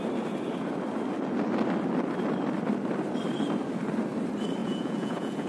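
Wind rushing over the microphone of a moving motorcycle, mixed with the bike's running and road noise as a steady rough rush. A few faint high-pitched thin tones come and go, the longest near the end.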